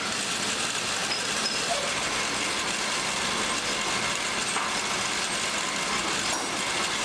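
Metal lathe running with a steady mechanical noise from its motor and gearing. A single short click comes about six and a half seconds in.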